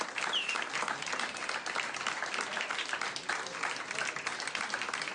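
Audience and band applauding, dense steady clapping, with a short high whistle about half a second in.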